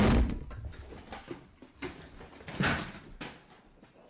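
A loud slam-like impact about a third of half a second in, then a few softer knocks and rustles, and a second loud strike about two and a half seconds in.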